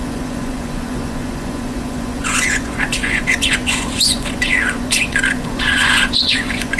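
Pet budgerigar chattering in a fast run of squeaky warbles and chirps, its imitation of talking, starting about two seconds in, over a steady low hum.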